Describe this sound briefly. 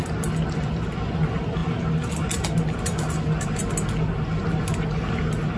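Cat crunching dry kibble, as irregular small crunches and clicks, over a steady low hum.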